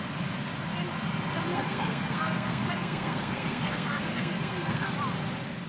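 Steady low aircraft engine rumble, with a faint, unclear voice underneath.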